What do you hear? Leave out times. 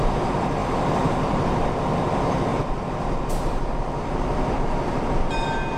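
Alsthom diesel-electric locomotive running loudly at a platform.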